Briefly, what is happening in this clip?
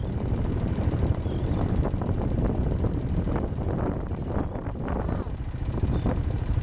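Quad bike (ATV) engine running as the four-wheeler is ridden on sand.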